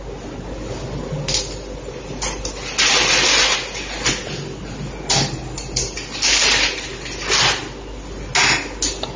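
A plastic snack packet crinkling in irregular bursts as a hand rummages in it for food.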